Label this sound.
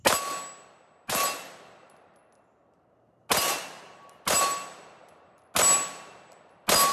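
rifle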